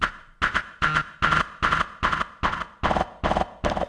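A Phase Plant sampler patch playing a hi-hat sample retriggered at random start points and lengths: short glitchy ticks at about four or five a second, unevenly spaced. They run through distortion, compression, delay and reverb, and a resonant high-Q filter, swept slowly by an LFO, gives them a sweeping, hollow colour.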